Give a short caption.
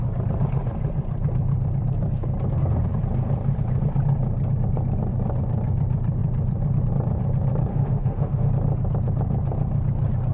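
Outboard motor of a small boat running steadily at low speed, a continuous low engine hum with no change in pace.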